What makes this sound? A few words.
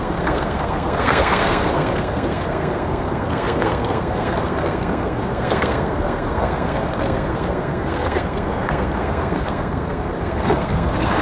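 wind and waves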